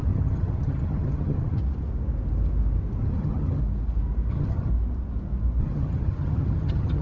cold and stormy sunday, dry leaves of a bush rustling in the wind
the city, the country & me: march 17, 2013
Berlin, Germany, 17 March, 17:43